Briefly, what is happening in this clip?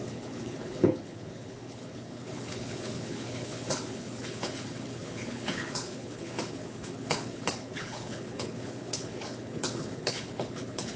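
Pounded spice paste sizzling as it fries in hot oil in a steel wok, with a metal spatula scraping and clicking against the wok as it is stirred.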